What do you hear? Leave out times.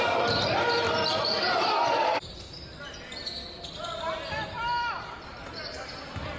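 Basketball game sound in a gym: a ball dribbling on the hardwood court amid voices echoing in the hall, in a run of separately cut clips.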